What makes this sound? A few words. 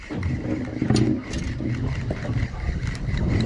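fishing reel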